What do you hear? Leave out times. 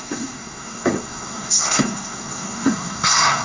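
A television drama's soundtrack picked up from the TV speaker: a few short, scattered clinks and rustles with no speech.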